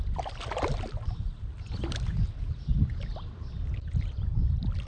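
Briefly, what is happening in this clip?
Water splashing as a small hooked brown trout thrashes at the surface and is drawn into a landing net.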